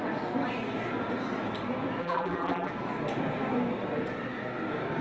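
Indistinct voices of people talking in a large, echoing indoor hall, with no clear words.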